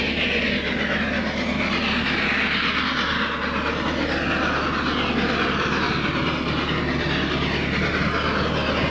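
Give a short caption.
2 ft 6 in narrow-gauge steam locomotive working hard up a gradient.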